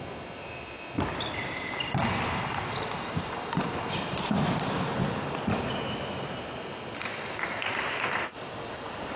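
Table tennis rally: the ball clicks sharply off bats and table, about seven knocks at uneven spacing over some four seconds. Brief high squeaks of players' shoes on the court floor come between the knocks, and more squeaks and light taps follow near the end.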